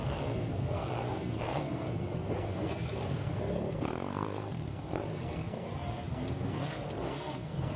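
Kawasaki dirt bike engine revving under load as it is worked over rocks, with harsher bursts of throttle around the middle and near the end. Spectators' voices are mixed in.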